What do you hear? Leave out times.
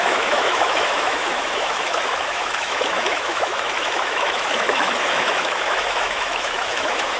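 Fast-flowing river water rushing past a small dam, a steady, unbroken noise.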